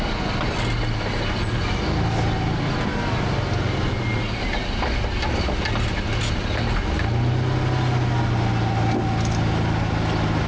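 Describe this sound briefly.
A car's engine and tyre noise, heard from inside the car as it drives slowly in town traffic.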